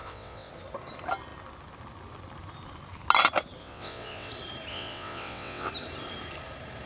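Small birds chirping and singing throughout, with a short metallic clatter about three seconds in as the lid of a metal mug is handled, and a few light clicks of handling.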